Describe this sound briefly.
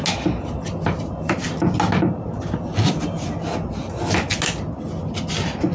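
Kitchen knife cutting through peeled taro and tapping on a wooden cutting board, with the cut pieces shifted by hand.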